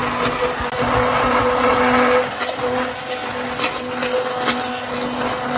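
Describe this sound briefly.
Handheld Philips immersion blender running in a bowl, pureeing mango with yogurt: a steady motor whine with the blade churning the mix.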